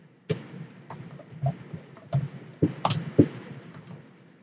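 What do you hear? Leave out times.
Computer keyboard being typed on slowly: about ten separate light keystrokes with pauses between them.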